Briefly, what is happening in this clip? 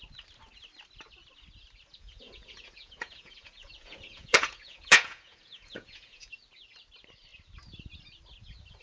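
Wood being chopped and split by hand with a blade: a few sharp wooden knocks and cracks.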